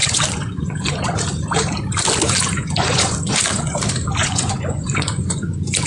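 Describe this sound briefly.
Seawater sloshing and dripping.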